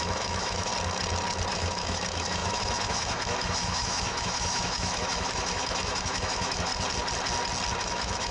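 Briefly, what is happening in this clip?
An O scale model steam locomotive running in place on test rollers: its motor and gears give a steady mechanical whir with a fast chatter and a high whine as the driving wheels spin on the rollers.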